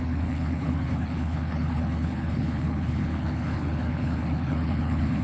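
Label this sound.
diesel locomotive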